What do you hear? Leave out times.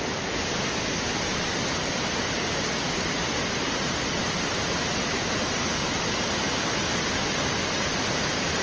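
Fast-flowing river water rushing and churning over rocks: a steady, even hiss that grows a little louder over the span.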